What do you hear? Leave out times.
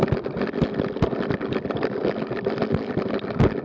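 Bike-mounted action camera shaken by a road bicycle riding over cobblestones: a constant dense clatter and rattle with frequent sharper jolts.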